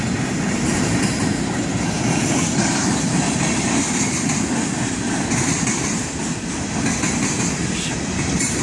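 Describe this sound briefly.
Empty railroad hopper cars of a ballast train rolling past, steel wheels clattering over the rail joints.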